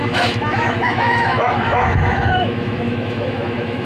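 A rooster crowing in the background. The call lasts about two seconds, with a wavering pitch.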